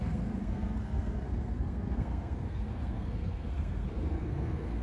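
Street traffic: cars creeping in a slow queue, a steady low rumble of engines and tyres.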